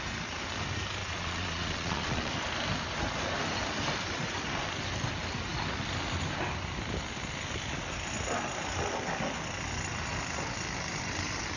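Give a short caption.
Komatsu PC450 hydraulic excavator's diesel engine running steadily under load while it digs in broken rock.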